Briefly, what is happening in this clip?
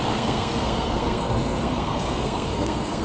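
Steady city street traffic: cars and vans passing on a wet road.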